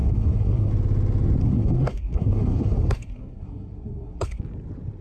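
Three shotgun shots at a flock of ducks lifting off the water, about a second apart, over the steady hum of a motor that drops away after the second shot.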